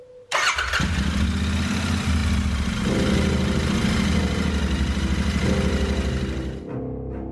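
Royal Enfield Interceptor 650 parallel-twin engine, converted to an 865 cc big bore, starting up just under half a second in and then running steadily with an even pulsing beat.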